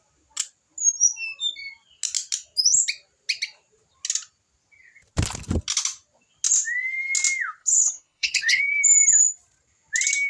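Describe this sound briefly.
Caged brown-chested jungle flycatcher calling, stirred up by a female placed beside the male.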